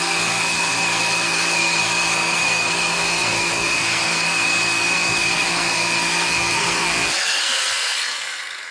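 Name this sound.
rotary hammer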